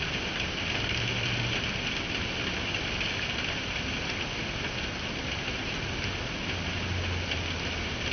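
Steady rain falling on wet ground and puddles: an even hiss with scattered faint drop ticks. A faint low hum comes in briefly about half a second in and again near the end.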